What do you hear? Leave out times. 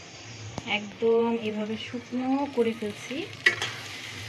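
Potato curry frying and sizzling in a pot on the stove as it is cooked down in oil and spices.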